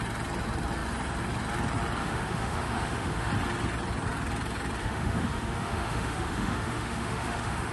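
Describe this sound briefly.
Medical helicopter running on the ground at idle: a steady turbine whine and rotor noise that holds level.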